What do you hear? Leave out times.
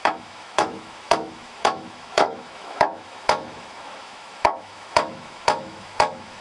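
Repeated blows of a hand tool on a timber roof rafter.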